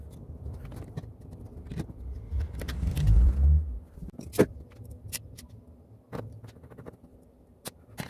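Bench handling noises on a flat-screen TV's bare metal rear chassis as its power supply board is refitted. A dull low bump comes about two and a half seconds in, then scattered sharp clicks and taps of a screwdriver and screws.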